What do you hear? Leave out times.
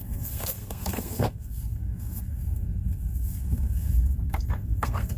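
Hand-handling sounds at a car dashboard.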